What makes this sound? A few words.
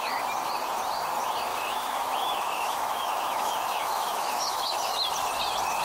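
birds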